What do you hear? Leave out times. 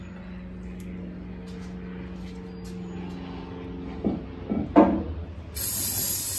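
A steady low hum.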